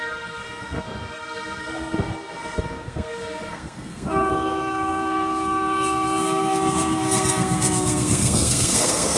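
Passenger train's locomotive sounding a multi-note horn as it approaches, then a louder long horn chord that starts sharply about four seconds in. The rumble and clatter of wheels over rail joints build as the locomotive and coaches pass near the end.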